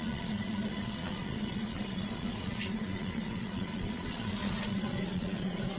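Heatline gas boiler running after a repair to its damaged gas-valve cable: a steady low hum with a hiss, the fan and burner firing normally.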